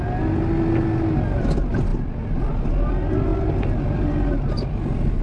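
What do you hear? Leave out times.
Kubota M7060 tractor's diesel engine running while it pushes snow with a pusher plow.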